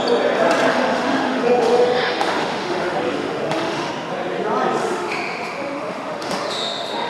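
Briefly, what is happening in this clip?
Badminton rackets hitting a shuttlecock with sharp clicks, and court shoes squeaking briefly on the floor, in a reverberant hall with indistinct voices.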